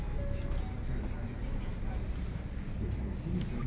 國定路, Shanghai - Convenience store
In convenience stores, Corner, walking in the Street, traffic sound, Binaural recording, Zoom H6+ Soundman OKM II
20 November, ~21:00